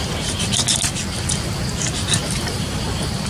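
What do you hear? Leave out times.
Knife slitting open and scraping along an eel on a wooden cutting board: sharp clicks and scrapes, coming in scattered clusters with pauses between.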